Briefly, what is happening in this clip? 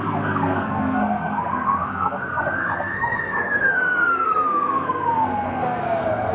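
Fire truck siren passing.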